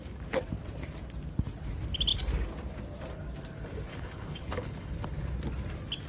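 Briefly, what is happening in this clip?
Budgerigars chirping at a food bowl.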